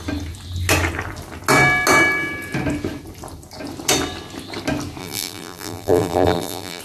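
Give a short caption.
Metal spoon stirring thick vegetable stew in a metal kadhai: soft scrapes and squelches with scattered clinks and knocks of the spoon on the pan, a few of them ringing briefly.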